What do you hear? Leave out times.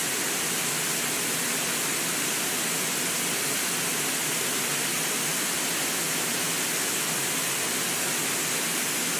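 River waterfall rushing steadily over a low rock ledge, a constant even hiss of falling white water with no breaks.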